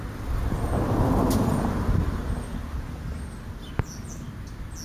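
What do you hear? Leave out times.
House sparrows chirping in short, repeated notes, several birds calling on and off.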